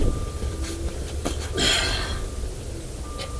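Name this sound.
car chime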